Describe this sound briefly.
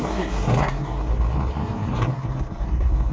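Car engine pulling away from a standstill, heard from inside the cabin.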